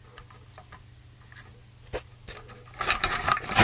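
Handling noises over a faint steady hum: two light clicks about two seconds in, then a flurry of clicks and rustling near the end, loudest just before it ends.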